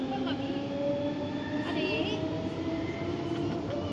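Siemens/Matra VAL 208 PG rubber-tyred automated metro train running through a tunnel, heard from inside at the front. Its motor whine rises slowly in pitch over a steady rolling noise.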